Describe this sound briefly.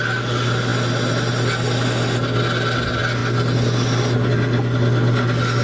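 Bandsaw running with its blade turned backwards while a grinding stone is held against the teeth, a steady motor hum under an even rasping scrape as the tips of the set are ground down to reduce the tooth set.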